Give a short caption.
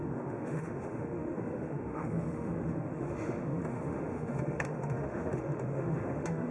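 Car driving slowly over packed snow, heard from inside the cabin: a steady rumble of engine and tyres, with a few sharp clicks and knocks along the way.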